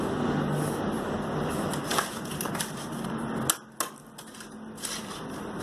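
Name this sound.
mortar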